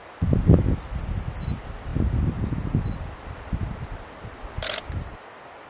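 Wind buffeting the microphone outdoors, an irregular gusty low rumble that sets in just after the start and drops away near the end, with one short sharp click about four and a half seconds in.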